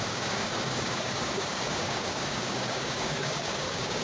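Steady rush of water from a mountain waterfall falling down a rock face.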